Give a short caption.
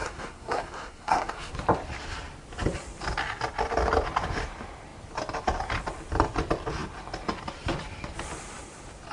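Scissors cutting a circle out of a sheet of stiff paper: a long run of small, irregular snips with the paper rustling as it is turned. The disc is a mask for a brake drum before painting.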